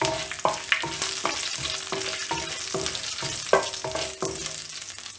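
Cumin seeds, dried red chillies and mustard seeds sizzling in hot oil in an enamel kadai, stirred with a wooden spoon that taps against the pan about twice a second, each tap with a short ring.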